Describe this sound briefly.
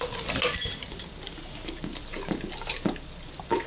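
Springer spaniel taking a small treat from a hand and chewing it.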